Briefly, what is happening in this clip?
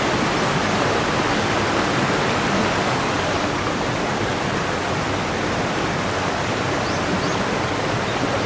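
Shallow mountain stream rushing and babbling over a wide rocky bed: a steady, even sound of running water.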